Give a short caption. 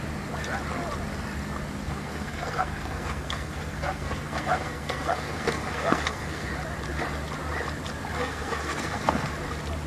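Small waves lapping against rocks at the water's edge.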